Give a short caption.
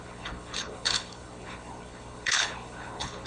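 Small clicks and light rattles of fishing hooks and a clear plastic compartment tackle box being sorted through by hand.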